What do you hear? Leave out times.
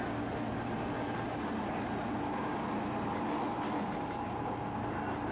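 Running noise heard inside an Odakyu 2000 series commuter train car moving at speed, a steady rumble with humming tones.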